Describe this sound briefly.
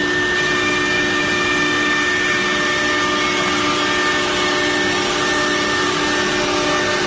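CNC router's 6 kW HSD spindle cutting a board sheet, with its dust extraction drawing through the hoses: a loud, steady machine noise with a constant high whine.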